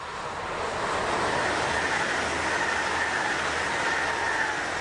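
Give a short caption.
ČD class 681 Pendolino electric tilting train passing at speed.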